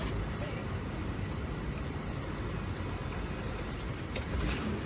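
International semi tractor's diesel engine and road noise heard from inside the cab while driving, a steady low rumble.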